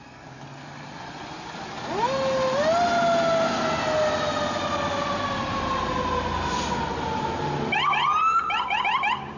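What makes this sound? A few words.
fire truck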